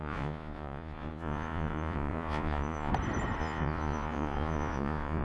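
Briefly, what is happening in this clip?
Wind rushing over the microphone with a low road rumble, as from riding a bicycle along a road.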